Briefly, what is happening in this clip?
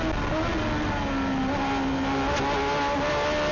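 The 1000cc engine of a Stohr F1000 formula race car at high revs, heard onboard.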